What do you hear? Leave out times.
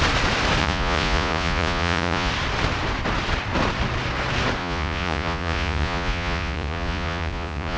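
Wind rushing over the microphone of a moving 1999 Yamaha YZF-R6, with the bike's inline-four engine running steadily underneath.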